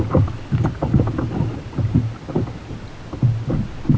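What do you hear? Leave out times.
Choppy sea water slapping and splashing against a Feel Free Lure 13.5 fishing kayak's plastic hull, with frequent irregular knocks and bumps.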